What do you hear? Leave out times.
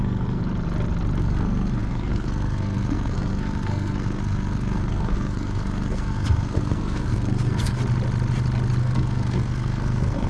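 Outboard motor running steadily at trolling speed, a low drone whose pitch and level shift a few times.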